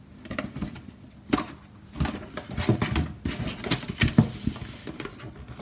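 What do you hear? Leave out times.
Sellotape being pulled off its roll and torn, and paper being pressed and rustled onto a cardboard box: irregular sharp clicks, rips and crinkles.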